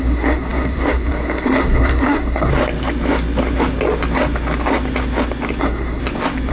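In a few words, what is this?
chewing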